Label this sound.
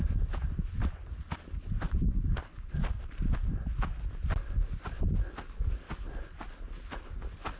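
footsteps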